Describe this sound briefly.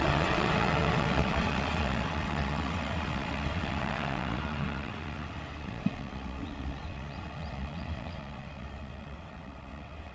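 JR Shikoku 1000 series single-car diesel railcar coming up and running past.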